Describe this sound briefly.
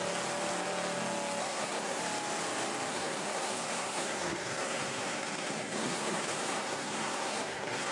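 Several demolition derby cars' engines running and revving together, loud, with many overlapping engine pitches rising and falling.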